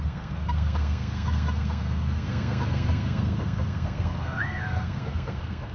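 Frizzle chickens, a hen with her half-grown chicks: one short call that rises and then falls, about four and a half seconds in, and faint scattered clucks, over a steady low rumble.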